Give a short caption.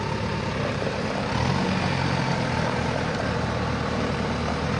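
Diesel backhoe loader engine running.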